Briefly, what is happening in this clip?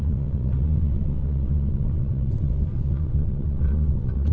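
Car driving on a wet road, heard from inside the cabin: a steady low rumble of engine and tyres.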